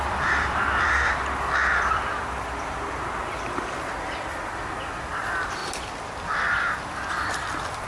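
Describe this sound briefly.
Crows cawing repeatedly, in groups of two or three harsh calls.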